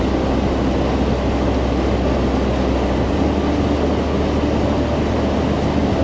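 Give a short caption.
Waterfall roaring: a loud, steady rush of falling water.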